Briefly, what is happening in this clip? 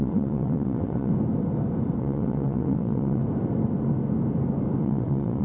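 Steady cabin noise of a Boeing 737-900 descending with its flaps extended: the jet engines and the rushing air over the fuselage and wing blend into one even low noise, with a faint hum, heard from a window seat.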